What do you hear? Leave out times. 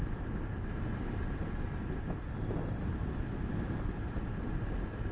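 Honda Titan 125 ES motorcycle's single-cylinder four-stroke engine running steadily at cruising speed, with wind noise on the microphone.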